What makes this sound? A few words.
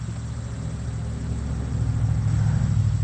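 tractor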